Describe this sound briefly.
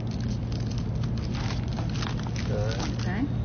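Clear plastic book-jacket cover crinkling and rustling as it is folded and pressed around a hardback book, with tape being handled, over a steady low hum.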